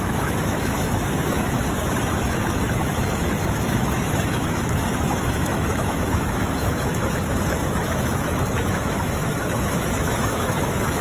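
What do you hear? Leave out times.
Steady rush of a fast river current, an even wash of running water with no breaks.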